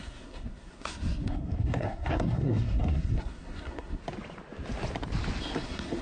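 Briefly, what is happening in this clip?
Footsteps of a person walking on a wet, muddy path, irregular scuffs and knocks, with wind rumbling on the microphone.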